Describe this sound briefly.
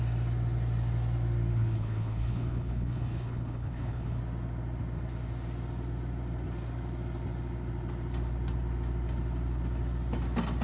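Heavy diesel equipment engine running steadily with a low drone.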